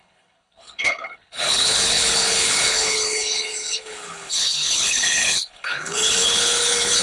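Handheld electric marble cutter with a diamond blade cutting through a stone-look wall tile: a loud, steady grinding with a motor whine. About a second in, after a click, the motor spins up and cuts. It stops briefly about two-thirds through, then spins up again and goes on cutting.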